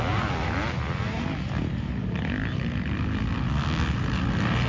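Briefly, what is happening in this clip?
Motocross dirt bike engines running on the track, revving up and down as the bikes race.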